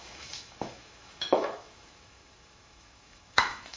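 Metal tools clanking on a transmission's drain plug and case while the plug is undone with a wrench: a light click about a second in, a louder metallic clatter a little later, and a sharp clank with a brief metallic ring near the end.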